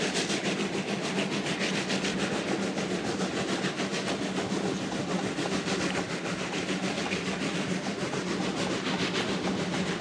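Steam locomotive working hard at speed, its exhaust beats coming in a rapid, even rhythm over the steady rumble of the carriage on the rails, heard from an open carriage window.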